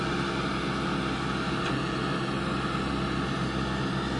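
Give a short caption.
JCB backhoe loader's diesel engine running steadily.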